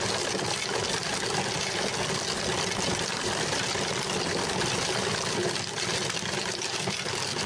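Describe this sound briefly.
A child's bicycle rolling over asphalt, heard from a camera mounted close to the front wheel.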